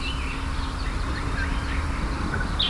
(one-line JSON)
{"title": "草楠濕地, Puli Township, Nantou County - in the wetlands", "date": "2016-03-27 09:06:00", "description": "in the wetlands, Bird sounds", "latitude": "23.95", "longitude": "120.91", "altitude": "584", "timezone": "Asia/Taipei"}